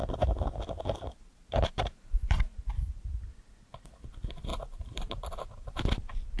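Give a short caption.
A metal ear pick scratching and tapping right on a handheld recorder's microphone grille, for ear-cleaning ASMR: dense spells of scraping broken by many sharp clicks.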